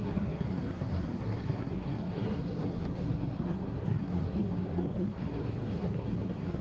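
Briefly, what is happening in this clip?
Robinson R22 helicopter's piston engine and rotor running steadily while it hovers low over its landing pad just before setting down, heard from inside the cabin. A steady drone with a faint high whine above it.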